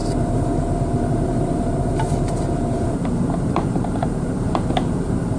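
Steady low hum of the ferry's engines and ventilation in the cabin. From a little past halfway, a series of light clicks as buttons on a Daikin air-conditioner wall controller are pressed, about one or two a second.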